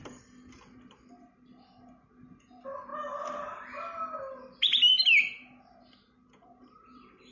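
Kutilang emas (black-crested bulbul) calling. A short warbled phrase comes about three seconds in, then a loud, sharp burst of high, rising notes near five seconds, with a few softer notes near the end.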